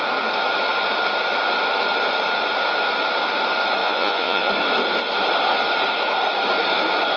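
Shortwave AM static and hiss from a Sony ICF-2001D receiver tuned to 11835 kHz, with a steady whistle running through it and no programme audio standing out above the noise.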